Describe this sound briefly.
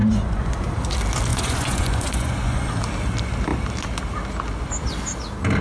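Car engine running with a low steady hum, with faint crackles as the tyre rolls over a jam-filled pastry.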